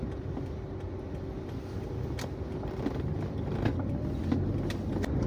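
Car driving at low speed, heard from inside the cabin: steady low engine and road rumble, with a few faint clicks.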